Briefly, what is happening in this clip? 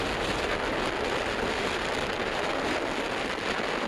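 Wind buffeting the microphone on a sailboat crossing choppy water, over a steady wash of waves.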